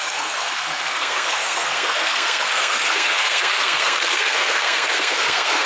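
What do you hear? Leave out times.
Water rushing steadily along a narrow irrigation channel.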